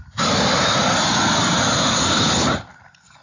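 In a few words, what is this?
roofing torch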